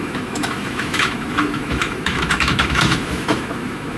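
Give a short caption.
Typing on a computer keyboard.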